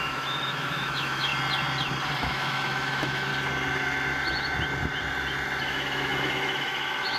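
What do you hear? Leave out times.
iRobot Roomba 770 robot vacuum running.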